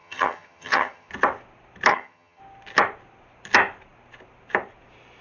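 Chef's knife chopping green pepper on a wooden cutting board: about eight sharp chops, two a second at first and then slower, ending about four and a half seconds in.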